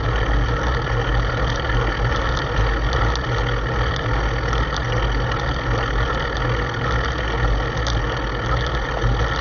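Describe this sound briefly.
Steady riding noise picked up by a bicycle's handlebar-mounted camera: low wind and road rumble on the microphone, with the traffic queued alongside and scattered small clicks.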